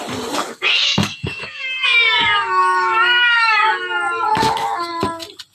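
A domestic cat meowing: a short call about half a second in, then a long drawn-out meow that wavers up and down in pitch. A brief rustle at the start and two sharp knocks near the end.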